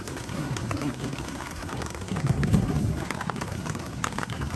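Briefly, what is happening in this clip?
Steady rain falling during a thunderstorm, with low rumbles of thunder rolling in several times.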